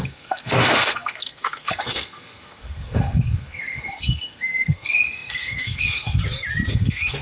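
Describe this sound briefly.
Sandpaper rubbed by hand along a painted metal bicycle frame tube: quick back-and-forth rubbing strokes, broken by low thumps as the frame and hands shift on the floor. Birds chirp now and then.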